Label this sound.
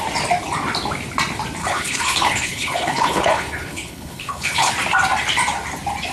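bath water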